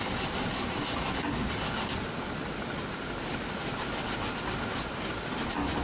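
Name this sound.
paintbrush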